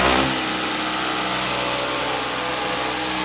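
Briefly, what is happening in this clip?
Festool PSC 420 Carvex 18V brushless cordless jigsaw cutting a curve through plywood, the blade running steadily under load with small rises in level as the cut turns.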